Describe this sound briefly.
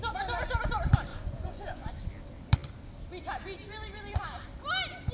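Beach volleyball rally.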